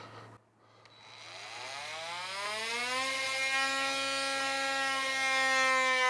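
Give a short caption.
Parkside 20V cordless oscillating multitool starting up.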